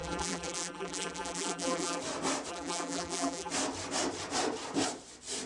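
SharpTooth handsaw cutting through a polyurethane foam surfboard blank, trimming out the nose along the drawn outline. It makes quick, even back-and-forth strokes, about two to three a second, and stops suddenly near the end.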